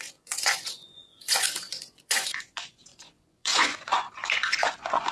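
Small plastic toys clattering and knocking as they are picked up and dropped into a plastic basket: an irregular run of short knocks and rattles.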